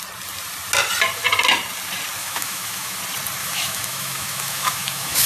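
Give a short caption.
Chopped onions, green chillies and ginger-garlic paste frying in desi ghee in a kadhai, stirred with a steel spoon.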